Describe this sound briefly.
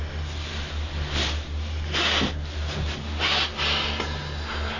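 Sharp breaths in and out through the nose from a gagged, frightened person.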